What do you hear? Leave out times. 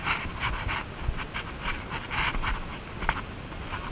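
A hiker breathing hard close to the microphone, in quick, uneven breaths.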